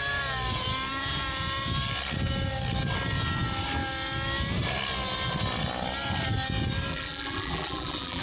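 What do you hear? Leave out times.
Radio-controlled helicopter flying aerobatics overhead, its motor and rotor whine wavering up and down in pitch as the rotor speed and load change through the manoeuvres. Gusty wind noise rumbles on the microphone underneath.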